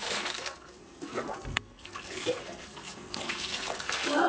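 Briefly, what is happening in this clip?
Water running and splashing, like a tap filling a tub or sink, uneven with short lulls.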